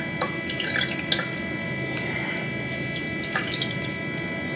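Phalsa juice dripping from a thin cloth bundle of crushed fruit pulp into a bowl as it is squeezed by hand: faint scattered drips over a steady low background.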